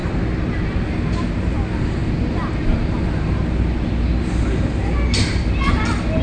大安區民炤里, Taipei City - in the Park
Community-based small park, Children's play area
Sony PCM D50+ Soundman OKM II